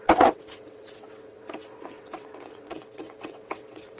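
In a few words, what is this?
mixing bowl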